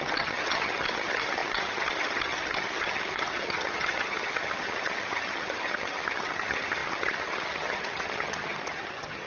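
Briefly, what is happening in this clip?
A large assembly of parliamentarians applauding at length.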